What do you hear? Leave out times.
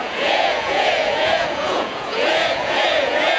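Large crowd of marchers shouting and chanting slogans together.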